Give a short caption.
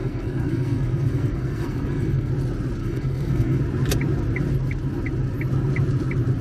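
Steady low engine and road rumble heard inside a moving car's cabin.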